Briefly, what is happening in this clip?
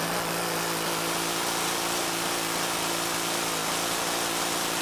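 Two Magnum .30 XL four-stroke glow engines on a model airplane running steadily together during break-in, a loud, even engine note.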